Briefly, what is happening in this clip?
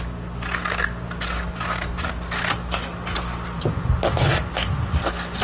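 Sheet of paper rustling and crackling as it is handled and folded, with two sharp knocks close together late on.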